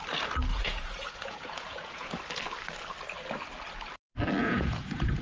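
Shallow creek water trickling as hikers wade across on stones, with scattered sharp clicks of trekking poles and boots on wet rock. The sound cuts out briefly a little over three and a half seconds in.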